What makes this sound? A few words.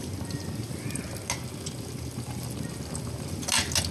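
spoon stirring pot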